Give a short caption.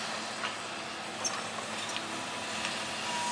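Kobelco excavator's diesel engine running steadily while its demolition grapple tears at a brick building.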